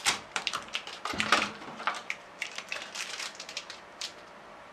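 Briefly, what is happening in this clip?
Handling of an instant ramen cup.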